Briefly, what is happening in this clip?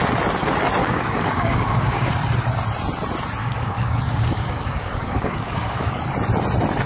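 Twin Yamaha 200 outboard motors running steadily with a low hum, under wind noise buffeting the microphone.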